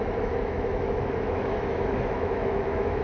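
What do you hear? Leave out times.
Driverless metro train running through a tunnel, heard from inside the front car.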